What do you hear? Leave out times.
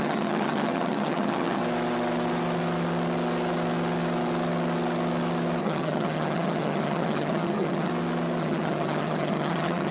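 RAF 2000 GTX SE gyroplane's engine and pusher propeller running steadily in flight, heard from inside the cockpit.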